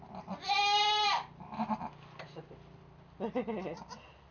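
A goat bleats once, loud and high, about a second in, lasting under a second. A quieter, lower sound follows about three and a half seconds in.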